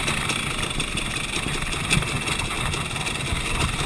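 Dirt bike engine running as the bike is ridden along a trail, its note wavering a little.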